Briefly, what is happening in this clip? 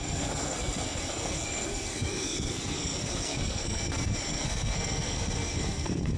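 Portable butane canister stove being lit.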